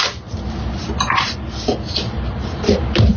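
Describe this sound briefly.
Kitchen handling noise: scattered clicks, knocks and light clatter of containers and utensils being moved about as sugar and a tablespoon are fetched.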